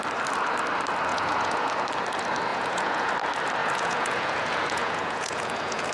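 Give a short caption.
Dry grass burning, with many sharp crackles and pops over a steady hiss.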